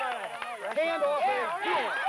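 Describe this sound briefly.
Many overlapping voices of sideline spectators yelling and cheering at a youth football game.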